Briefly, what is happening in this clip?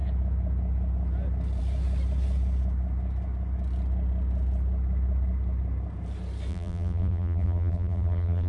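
Boat engine running steadily, a low even hum.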